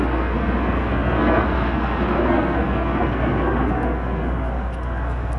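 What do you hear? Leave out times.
Jet noise from two twin-engine F-15 fighters flying low overhead, heard from the ground as a steady, dense rush with a strong low hum.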